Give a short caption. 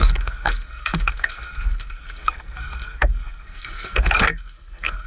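Dry bamboo stems and branches cracking, knocking and rustling as they are dragged aside by hand, several sharp cracks spread through.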